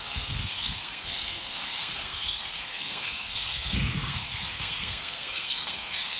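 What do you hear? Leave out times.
A large flock of small birds chirping continuously, many short calls overlapping at once.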